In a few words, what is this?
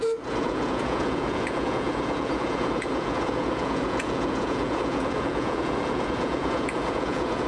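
diesel locomotive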